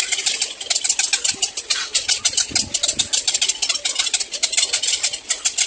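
Black-crowned night heron chicks in the nest giving a rapid, high-pitched clicking chatter, several clicks a second, with no break. A lower-pitched sound joins just before the end.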